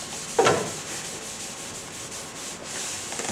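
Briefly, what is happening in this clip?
Chalk scraping and rubbing on a chalkboard, a steady scratchy hiss.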